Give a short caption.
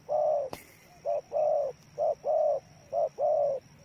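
Spotted dove cooing.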